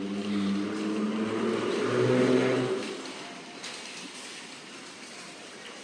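A motor running with a low hum whose pitch shifts in steps, fading out about three seconds in.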